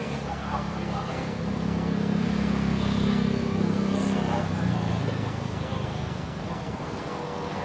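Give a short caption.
Busy street traffic of motorcycles and cars moving past.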